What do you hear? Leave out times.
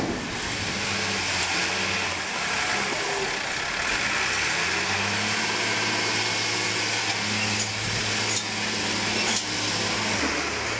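Farm tractor's diesel engine running steadily under a wash of mechanical noise. Its revs drop and pick up again a few times.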